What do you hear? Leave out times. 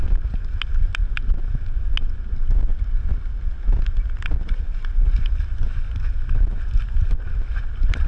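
Wind rumbling on the microphone over water sloshing and splashing as the camera moves through knee-deep floodwater, with scattered sharp ticks throughout.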